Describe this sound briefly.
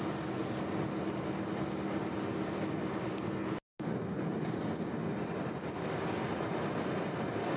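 Steady rushing wind and road noise of a vehicle driving through a blizzard.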